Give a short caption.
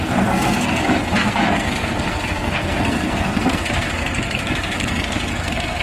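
Case 580D backhoe loader's diesel engine running under load as it drags a bogged forklift out of soft ground.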